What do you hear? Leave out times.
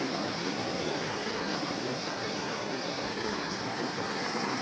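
Ocean surf breaking and washing up a sandy beach, a steady rushing with gentle swells in loudness.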